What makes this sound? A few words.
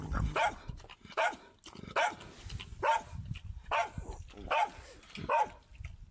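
dog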